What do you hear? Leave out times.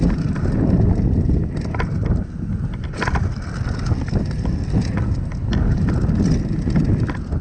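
Mountain bike riding downhill on a dry dirt singletrack: tyres rumbling over the dirt and the bike rattling, with frequent sharp knocks over bumps, and wind buffeting the microphone.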